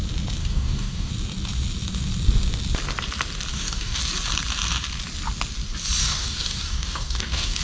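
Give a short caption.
Salted salmon sizzling and crackling as it grills.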